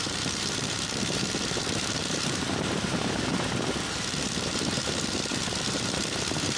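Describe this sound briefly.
de Havilland Tiger Moth biplane in cruise flight.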